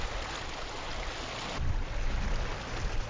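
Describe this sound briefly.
Water rushing and splashing past a sailing catamaran's hulls in its wake, with wind rumbling on the microphone.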